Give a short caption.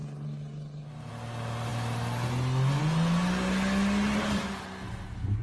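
Diesel pickup doing a burnout.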